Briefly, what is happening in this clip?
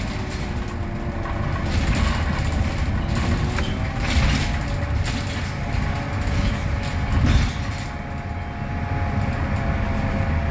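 On board a Scania K320UA articulated bus: its DC09 five-cylinder diesel and ZF Ecolife automatic gearbox running, the engine note rising and falling as it pulls away and shifts.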